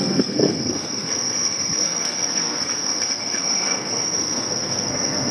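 Insect chorus, a steady high-pitched trill, with a soft low swell about half a second in.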